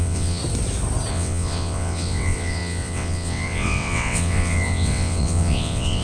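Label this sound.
rooster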